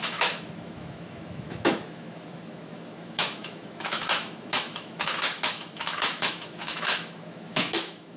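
Toy Nerf dart gun clacking as it is worked and fired: a run of about twenty sharp plastic clicks and snaps. A few come spaced out at first, then several a second from about three seconds in, stopping shortly before the end.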